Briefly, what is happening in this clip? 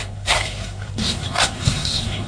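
Hands mixing and pressing cookie dough in a glass bowl: scattered soft squishes, crackles of a plastic glove and light clinks against the bowl.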